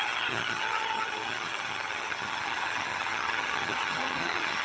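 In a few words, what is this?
truck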